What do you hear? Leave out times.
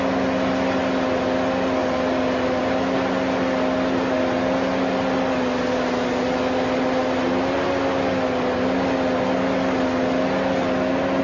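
Ponsse Ergo forestry harvester running under load.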